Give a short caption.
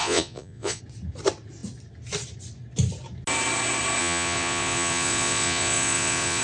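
Workshop sounds of wood being worked and handled: scraping, rubbing and knocks.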